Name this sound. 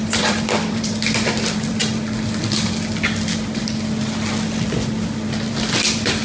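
plastic bag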